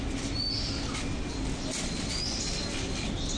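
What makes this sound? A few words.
plastic bag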